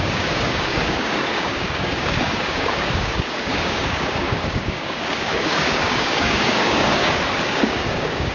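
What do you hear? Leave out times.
Sea water rushing and splashing along the hull of a sailboat under way, with wind buffeting the microphone.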